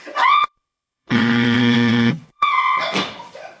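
A game-show style buzzer sounds once for about a second, a flat, steady buzz that starts and stops abruptly, set between stretches of dead silence. Short vocal exclamations come before and after it.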